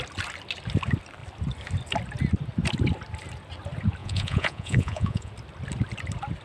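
Water slapping and lapping against the hull of a small outrigger boat at sea, as irregular low thuds with a few sharper knocks, over wind on the microphone.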